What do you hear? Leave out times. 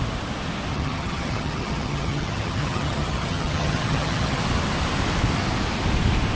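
Fast mountain river rushing over rocks in white-water rapids.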